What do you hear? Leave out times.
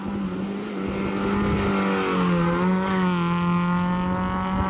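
Fiat Seicento rally car's small four-cylinder petrol engine driven hard through a twisty stage, its revs repeatedly climbing and dropping.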